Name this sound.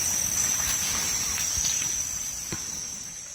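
insects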